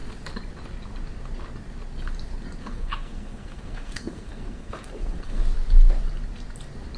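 Two people chewing thin After Eight chocolate mints, with soft scattered mouth clicks and smacks. A low rumble comes near the start and again about five and a half seconds in.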